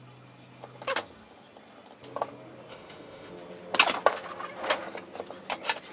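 Light clacks and taps of a steel rule and a metal speed square being lifted, handled and set down on a wooden workbench, a scattered handful of short knocks, loudest about three and a half seconds in.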